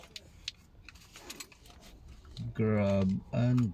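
A man's voice close to the microphone: a held, steady low hum, then a second, shorter one about three seconds in, over faint clicks and rattles inside a parked car.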